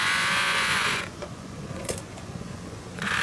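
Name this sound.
model train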